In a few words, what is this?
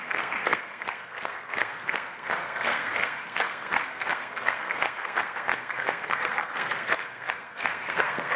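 audience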